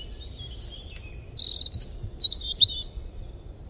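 Birds singing: a mix of high-pitched chirps, short whistled notes and a quick trill, loudest in the middle and thinning out toward the end.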